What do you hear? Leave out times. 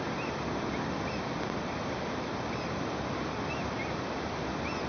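Steady outdoor background hiss.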